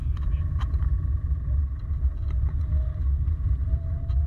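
Subaru STI driving at steady speed, heard from inside the cabin: a steady low rumble of engine and tyre noise, with a faint whine that rises slightly near the end.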